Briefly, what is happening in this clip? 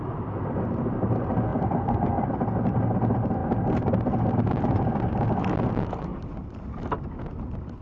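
Road and engine noise inside a moving car, heard through a dashcam.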